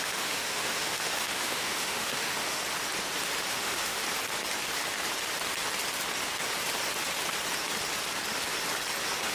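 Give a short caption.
Steady rain falling on rainforest leaves and on the surface of a shallow pool, a continuous hiss dotted with many single drop ticks.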